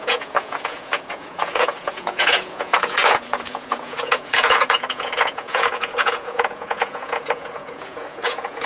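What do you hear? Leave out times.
Metal F-clamps clattering, clicking and knocking as they are handled, slid along their bars and tightened onto a stack of glued plywood boards, with wood knocking on wood and metal.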